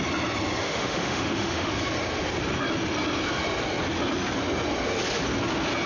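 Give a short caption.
Container freight train's flat wagons running past: a steady noise of wheels on rail, with faint thin wheel squeal and a few short clicks.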